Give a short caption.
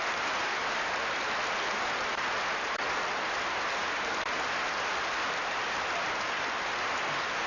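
Large concert-hall audience applauding steadily in a sustained ovation, with an unbroken wash of clapping.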